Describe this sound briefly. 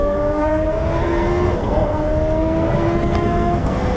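Kawasaki ZX-10R's inline-four engine pulling hard through the gears.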